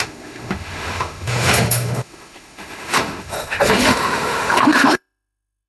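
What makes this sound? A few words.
toilet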